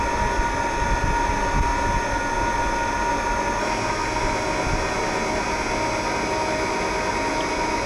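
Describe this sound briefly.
Onboard sound of a radio-controlled Titanic model under way: a steady whine from its electric drive motors.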